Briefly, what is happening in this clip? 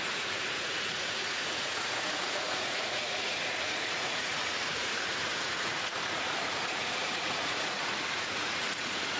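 Many battery-powered Plarail toy trains running at once on plastic track: a steady, dense whirring of their small gear motors and clatter of wheels over the track joints.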